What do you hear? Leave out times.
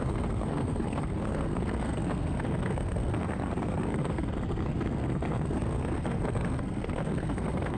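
Twin Mercury Racing 1350 V8 engines of an MTI 48-foot offshore catamaran running at speed: a loud, steady drone mixed with rushing water and wind on the microphone, with a faint steady high whine above it.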